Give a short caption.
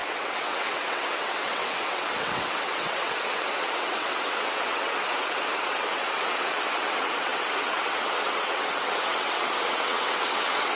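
Small mountain waterfall and stream.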